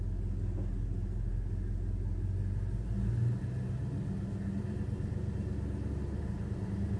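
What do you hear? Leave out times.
1969 Dodge Super Bee engine idling steadily with the factory air conditioning running, heard from inside the cabin.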